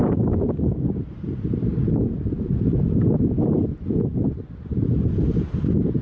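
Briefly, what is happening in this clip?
Wind buffeting the camera's microphone in uneven gusts, a low rumble that surges and drops throughout.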